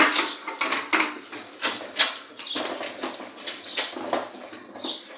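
Screwdriver driving a screw through a fridge condenser's metal mounting bracket into the sheet-metal cabinet: irregular metallic scraping and clicking, with a short squeak near the end.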